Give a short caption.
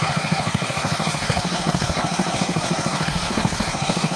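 1947 Clifford Mk1 two-wheel tractor's J.A.P. engine running while the tractor pulls a plough.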